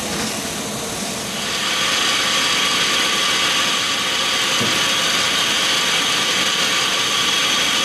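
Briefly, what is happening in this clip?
Hwacheon twin-spindle, twin-turret CNC lathe running in cycle.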